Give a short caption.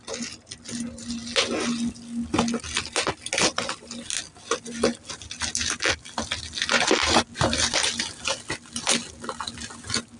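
Bubble wrap and plastic wrapping crinkling, crackling and tearing in irregular bursts as it is pulled off a cardboard box by hand.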